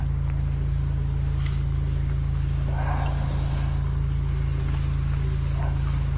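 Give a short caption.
High-pressure drain jetter's engine running steadily while jetting a blocked stormwater pipe.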